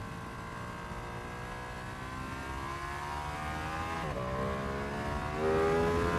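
Motorcycle engine accelerating out of a corner, its pitch climbing steadily. There is a quick upshift about four seconds in and another near the end, and the engine gets louder in the last couple of seconds.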